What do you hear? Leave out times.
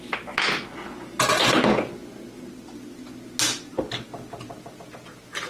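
Irregular short clicks, taps and scrapes of hands, component leads and a soldering iron working on the eyelet board inside a 1965 Fender Champ's metal chassis during a capacitor recap.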